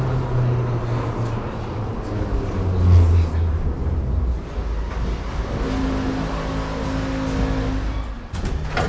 Budapest, Metro - Drive to the airport
The metro is driving into the station, entering the metro, the ride from Deak Ferenc Ter to the last station in the direction to the airport. Tascam DR-100, recorded with the build in microphone.